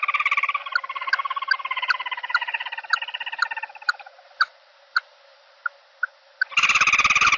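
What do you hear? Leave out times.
Recorded calls of a common emerald dove played as a trapping lure.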